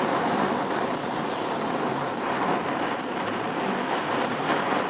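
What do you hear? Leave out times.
Gas blowtorch flame burning with a steady rushing noise, heating a silver belt buckle to solder a bar onto its back.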